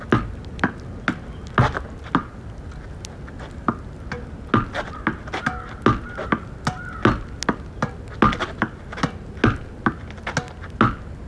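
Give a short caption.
Tennis ball hit over and over with a racket on forehand strokes and bouncing on asphalt.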